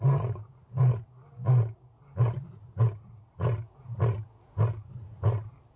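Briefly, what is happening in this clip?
Male lion roaring: three long full roars.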